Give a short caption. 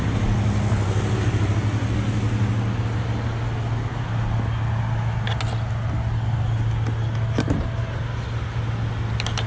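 Heavy tow truck's diesel engine idling steadily.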